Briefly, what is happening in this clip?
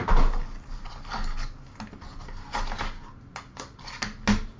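Hands unwrapping and opening a sealed hockey card box: the plastic wrap tears and crinkles, and the cardboard box and lid scrape and tap, in many short, scattered rustles.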